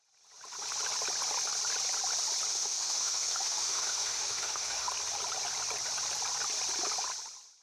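Running water, a steady stream or trickle with fine splashy crackle, fading in about a second in and fading out near the end.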